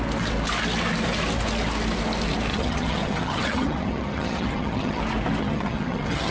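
Soaked SLS solution poured from a plastic jug into a plastic bucket of liquid soap mixture, trickling and splashing. It swells louder about half a second in and again near the end.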